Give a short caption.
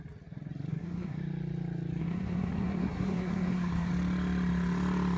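Small pit bike engine revving and pulling through its gears, its pitch climbing several times and dropping back at each shift or let-off.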